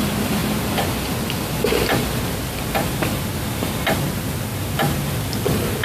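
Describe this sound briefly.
Herschede Model 250 tubular grandfather clock ticking.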